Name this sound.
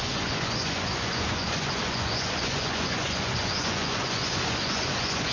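forest ambience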